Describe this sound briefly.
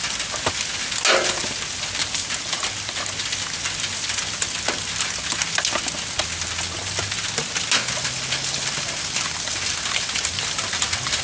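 Wood and brush campfire burning in the rain, crackling and hissing steadily, with three loud pops.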